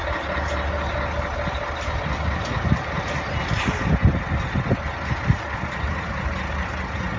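Heavy truck engine running steadily, with a few short low thumps about two and a half to five seconds in.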